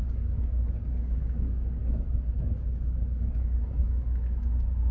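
Steady low rumble of a Shinkansen bullet train running, heard from inside the passenger cabin.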